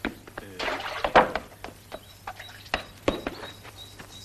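A few scattered footsteps and knocks on dry ground, about five short thuds and clicks. A faint, thin, high bird call is held through the second half.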